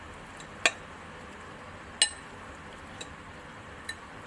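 Metal forks clinking against a ceramic plate while tossing sliced hog plum: two sharp, briefly ringing clinks about a half and one and a half seconds in, then two fainter taps.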